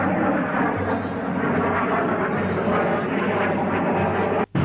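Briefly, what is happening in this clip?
A steady low mechanical drone under a rushing noise.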